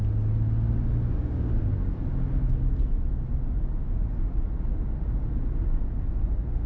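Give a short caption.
Car driving, with a continuous low rumble of engine and road.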